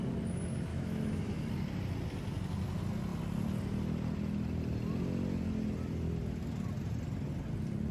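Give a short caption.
Night street traffic: cars and a motorcycle driving slowly past.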